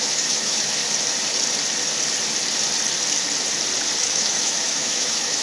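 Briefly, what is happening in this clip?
Whirlpool top-load washing machine filling with water.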